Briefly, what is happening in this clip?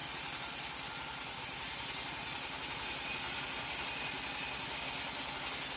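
Engine-driven homemade band sawmill running steadily while its blade cuts lengthwise through a teak log.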